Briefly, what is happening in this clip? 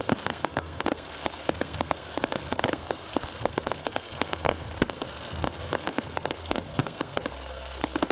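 Aerial fireworks bursting: a dense, rapid run of sharp bangs and crackles, with louder reports scattered among them.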